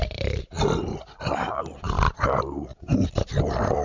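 Tiger roaring and growling, a string of about six rough roars one after another.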